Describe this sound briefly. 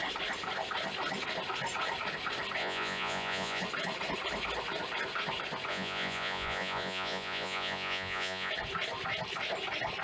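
Large homemade Stirling engine running steadily.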